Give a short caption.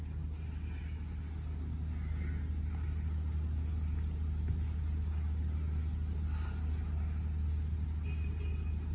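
Steady low rumble of a vehicle on the move.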